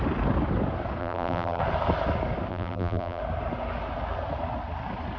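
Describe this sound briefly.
Bell 429 twin-turbine helicopter air-taxiing low.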